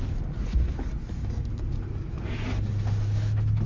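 Soft rustling of a tea towel being folded in half and smoothed flat by hand on a cutting mat, with a small click early on. A low steady hum grows stronger in the second half.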